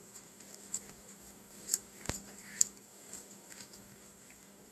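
A cat chewing a piece of lettuce leaf: faint, irregular crunches, with a few sharper ones about two seconds in.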